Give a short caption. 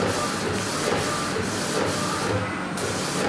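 Inkjet flatbed printer built on an Epson printer.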